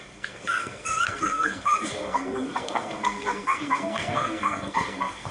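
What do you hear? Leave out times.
German Spitz puppies whimpering and squeaking: many short, high-pitched cries, one after another and overlapping.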